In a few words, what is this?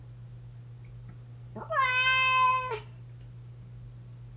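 cat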